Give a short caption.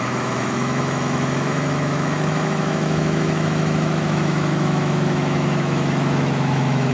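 Vintage Austrian post bus's engine running as the bus moves off and drives slowly by.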